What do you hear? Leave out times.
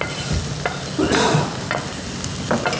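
Wooden spoon scraping a fried minced-meat, onion and tomato mixture out of a frying pan into a hot stainless steel pan. Frequent irregular taps and knocks of the spoon against the pans sound over a steady sizzle.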